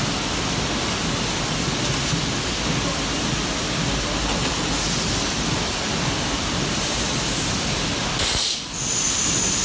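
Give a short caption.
Copper-aluminium tube resistance welding machine cycling.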